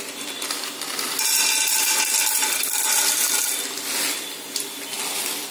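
Dry popcorn kernels poured into a steel kadai with hot oil, rattling against the metal pan. The pour starts about a second in, lasts about two seconds, then tails off.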